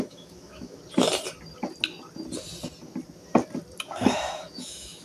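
Close-mouthed chewing of rice and goat-meat curry eaten by hand, with irregular wet lip smacks and short squelches.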